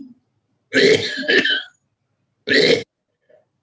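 A man coughing and clearing his throat in short bursts: one at the very start, two close together about a second in, and one more near three seconds.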